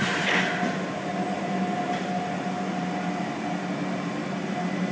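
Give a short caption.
Weeke BMP 195 CNC machining centre running: a loud steady whirring hiss.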